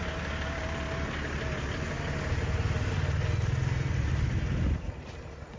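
Toyota Land Cruiser HDJ80R's 4.2-litre straight-six turbo-diesel idling, a steady low rumble. It grows louder about two seconds in and drops away abruptly near the end.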